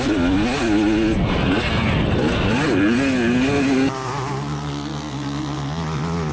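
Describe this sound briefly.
Motocross dirt bike engines revving, the pitch rising and falling as the throttle is worked.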